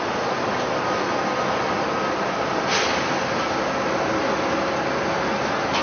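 City bus driving at cruising speed, heard from inside the cabin: a steady drone of engine and tyre noise with a faint steady whine. Two brief clicks come through, about two and a half seconds in and about five and a half seconds in.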